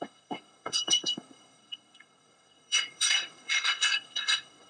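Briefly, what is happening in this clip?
Knife and fork cutting a steelhead trout fillet on a plate: scattered clicks and scrapes of the cutlery.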